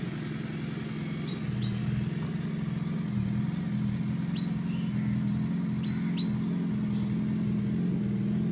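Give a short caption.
A 2013 Suzuki Hayabusa's inline-four engine idling steadily through a Two Brothers aftermarket exhaust.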